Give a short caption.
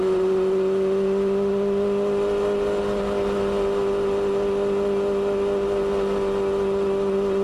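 BMW S1000XR's inline-four engine running under way on the road.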